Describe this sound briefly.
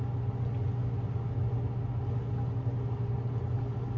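Steady low machine hum with even overtones, unchanging throughout.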